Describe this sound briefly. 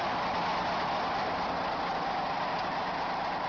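Caterpillar 980C wheel loader's diesel engine idling steadily.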